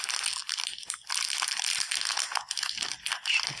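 Small clear plastic accessory bag crinkling and crackling in an irregular run as fingers handle it and work it open.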